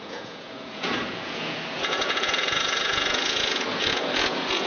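A power tool rattling rapidly for about two seconds, starting about two seconds in, with metallic knocks and clanks around it.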